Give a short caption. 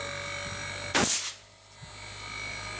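LG inverter air conditioner running on the bench with its compressor and outdoor fan going: a steady electrical hum and high whine.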